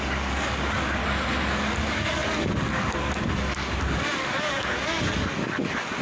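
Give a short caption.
Caterpillar 320CL long-reach excavator's diesel engine running under hydraulic work, with wind buffeting the microphone.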